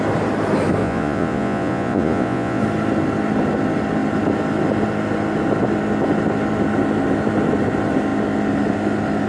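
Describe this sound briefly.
Honda Giorno 49cc scooter's single-cylinder engine pulling up to speed.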